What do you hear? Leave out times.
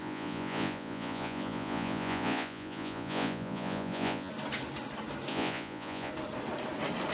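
Magellan corrugated boxmaker running, giving a steady mechanical noise with frequent sharp knocks and clacks.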